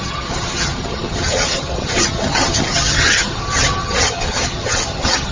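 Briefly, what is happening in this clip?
Hand scraping moist semolina dough along the inside of a large wooden bowl and letting it drop into a round metal baking tray. The strokes are short, irregular and rasping.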